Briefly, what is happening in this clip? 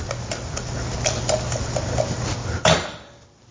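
Cranberries and sugar crackling and rattling in a stainless steel saucepan as it is swirled over a gas burner, the small clicks growing denser and louder over a low steady hum.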